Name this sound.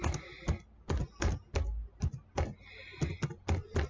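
typing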